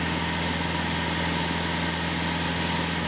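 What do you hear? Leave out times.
Flight noise inside the cabin of a small propeller plane: the engine and propeller run with a steady low drone over an even rush of air.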